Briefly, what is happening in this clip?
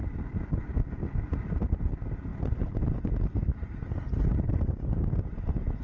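Mountain coaster sled running down its rail track: a steady rumble and rattle from the wheels on the rails, with wind buffeting the microphone.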